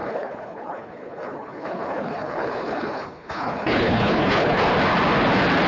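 A rushing, noisy amateur recording, then about four seconds in a fighter jet crashing onto a runway: a sudden, very loud, distorted roar that holds steady as the burning jet slides along the ground.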